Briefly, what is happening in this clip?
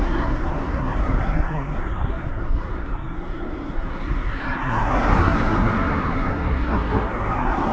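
City street traffic: motor vehicles passing with a steady rumble of engines and tyres.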